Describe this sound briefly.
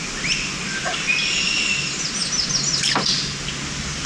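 Wild birds chirping and calling in a swampy woodland.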